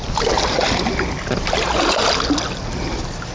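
Kayak paddle strokes: the blade dipping and pulling through calm sea water, with soft splashing and dripping that swell with each stroke, about half a second in, midway, and again near the end. The fishing kayak is being paddled by hand because its electric trolling motor has gone dead.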